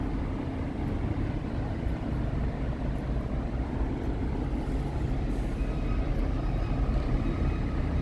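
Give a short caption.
Heavy diesel engine of construction machinery running steadily, a low continuous hum from a concrete pump truck and mixer working at a building site.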